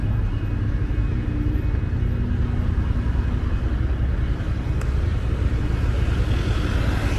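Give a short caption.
City street traffic: cars driving past at night over a constant low rumble.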